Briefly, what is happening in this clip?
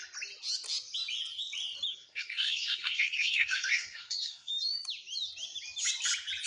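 Many small cage birds in an aviary singing and chirping together: a dense, overlapping chorus of quick, high twitters and trills.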